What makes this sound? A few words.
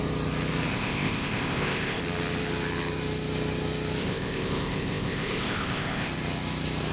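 RC helicopter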